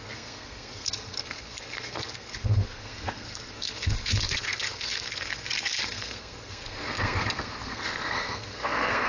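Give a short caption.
Thin Bible pages being leafed through.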